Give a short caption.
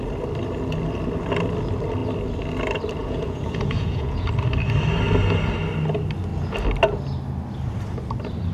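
Bicycle rolling over pavement, heard from a camera mounted on the bike: a steady rolling noise with scattered sharp knocks and clicks.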